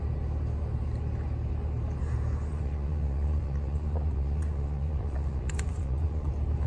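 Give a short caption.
Someone chewing a bite of crisp thin-crust pepperoni pizza.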